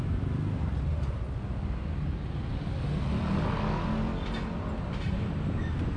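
Steady ride noise from aboard an open electric bike on a city street: a continuous low rumble of road, wind and surrounding traffic. The traffic sound swells a little about halfway through as vehicles pass close by.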